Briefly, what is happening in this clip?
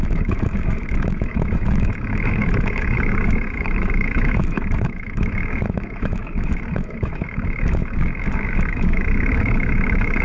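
Mountain bike rolling along a dirt trail: a steady, muffled rumble of tyres and wind, broken by frequent clicks and knocks as the bike rattles over bumps.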